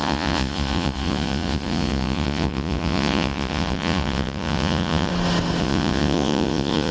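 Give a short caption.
Kawasaki ZX-10R's inline-four engine running hard at road speed, heard from onboard over heavy wind rush on the microphone. The engine note sags and climbs gently, with several stretches of rising pitch as the throttle is opened.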